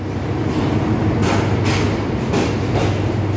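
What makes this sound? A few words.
freight train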